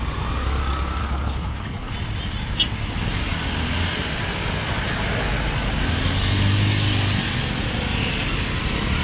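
Slow city traffic: motorcycle, scooter and car engines idling and creeping along close by, over a steady low rumble. An engine revs briefly about six and a half seconds in.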